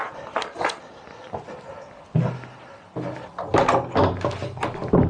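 Iron handle of an old wooden church door turned and the door pulled against its lock, giving repeated clunks and rattles from about two seconds in, loudest near the end: the door is locked. A few light footsteps come before it.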